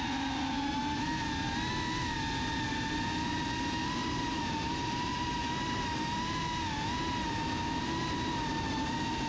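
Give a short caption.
Geprc Cinelog35 FPV cinewhoop's four motors and ducted propellers whining steadily, heard close from the onboard GoPro. The pitch wavers only a little with throttle as the drone cruises.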